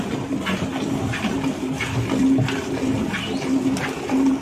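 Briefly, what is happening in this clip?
A Gir cow being milked by hand.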